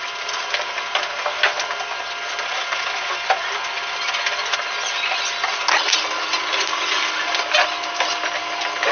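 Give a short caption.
Upholstery fabric rustling and rubbing as hands spread and smooth it over a foam slab, with scattered small crackles and ticks.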